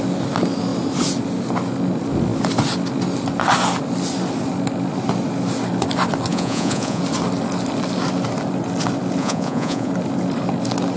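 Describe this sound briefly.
A cat chewing a whole raw day-old chick: irregular wet crunches and sharp clicks of small bones breaking.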